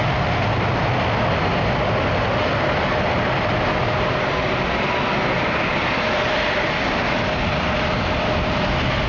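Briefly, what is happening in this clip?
Bombardier Global 7500 business jet's twin GE Passport turbofans running at taxi power: a steady jet rush with a thin whine held at one pitch.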